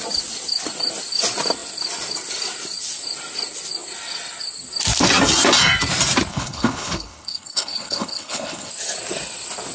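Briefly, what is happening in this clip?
Insects chirping in a steady, rapid, evenly spaced pulse.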